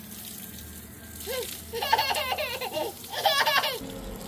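A young child laughing and giggling in two short bursts, the first starting about one and a half seconds in and the second near three and a half seconds, cutting off abruptly at about four seconds.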